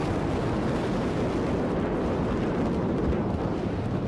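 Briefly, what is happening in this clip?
Dense, continuous crackling and popping of fireworks going off in a burning warehouse.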